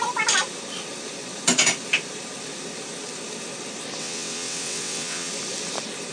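Chopped food sizzling steadily in a nonstick frying pan on a gas burner. A spatula scrapes the pan at the start, then clacks twice about two seconds in as it is put down, and the sizzle grows a little louder near the end.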